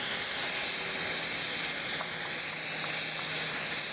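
Airbus A319-100 airliner's jet engines running as it taxis at low power: a steady rushing noise with a high whine held over it.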